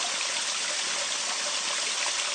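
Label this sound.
running water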